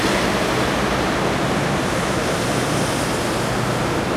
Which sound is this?
20211010 Ronda LitoralCarrerGuayaquil Traffic Noisy Monotonous
Urban Ambience Recording at Ronda Litoral by Guayaquil Street, Barcelona, October 2021. Using a Zoom H-1 Recorder.